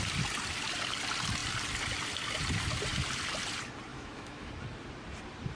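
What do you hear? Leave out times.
Garden hose spraying water into a plastic kiddie pool: a steady hiss and splatter of water on water and plastic.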